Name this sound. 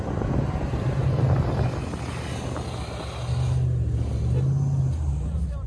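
SUV engine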